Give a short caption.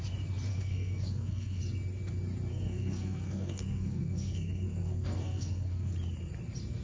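Outdoor garden ambience.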